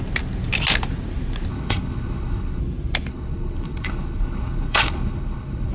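Sharp metallic clicks of a stainless revolver's action as it is handled: about six separate clicks a second or so apart, the loudest about four and a half seconds in. A soft rustle follows near the end.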